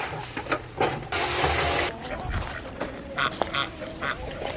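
Ducks quacking in a series of short calls over the second half. Before that, around one and a half seconds in, there is a loud rushing noise lasting under a second.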